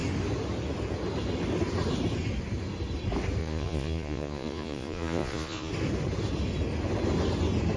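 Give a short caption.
Freight cars of a mixed freight train, tank cars and covered hoppers, rolling past close by: a loud, steady rumble with the wheels clattering over the rail joints.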